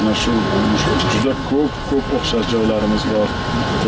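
Speech: a person talking in conversation, over outdoor background noise and a faint steady tone.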